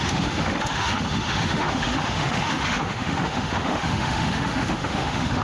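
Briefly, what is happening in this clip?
A moving passenger train, the Tamil Nadu Express: a steady low rumble of running gear with a rush of wind on the microphone and a few faint clicks.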